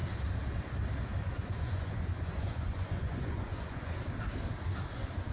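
Railroad tank cars of an ethanol freight train rolling past, a steady low rumble of steel wheels on the rails.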